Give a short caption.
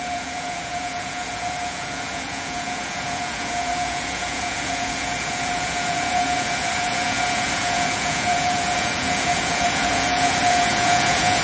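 Double-headed electric locomotives hauling an intermodal freight train, approaching and starting to pass: a steady whine over a rumble of wheels on rail that grows gradually louder.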